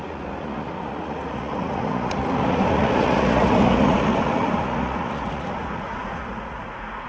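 Volvo V90 estate car driving past, tyre and engine noise rising as it approaches, loudest about three seconds in, then fading as it drives away.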